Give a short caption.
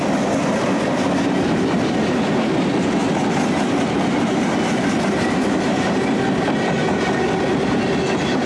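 Freight train of steel gondola cars rolling past: a loud, steady noise of steel wheels running on the rails.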